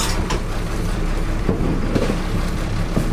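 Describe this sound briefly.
Crab workboat's engine running steadily with a low hum, overlaid by scattered clicks and knocks of crabs and gear being handled at the cull box.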